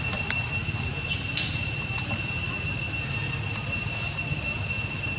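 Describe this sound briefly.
Insects droning in a steady high-pitched whine over a low steady rumble, with a few faint clicks scattered through it.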